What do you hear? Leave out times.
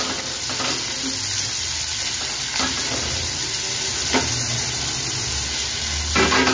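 Fried potato fingers, onion and capsicum sizzling in a pan as a metal spatula stirs and scrapes them.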